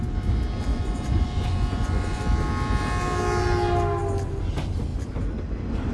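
Diesel locomotive passing close by with a low rumble and wheel clicks over the rail joints. Its multi-tone horn sounds for about three seconds, dropping in pitch just before it stops.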